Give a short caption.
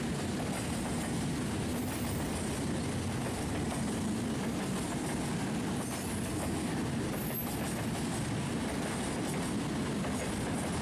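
Container freight train's loaded flatcars rolling past close by: a steady loud rumble and clatter of steel wheels on the rails, with a faint high wheel squeal a few times.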